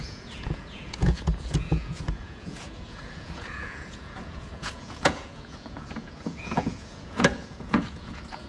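Tata Altroz front bumper panel, hard plastic, being handled and pushed into place against the car body: a string of sharp plastic clicks and knocks, with a few low thumps about a second in.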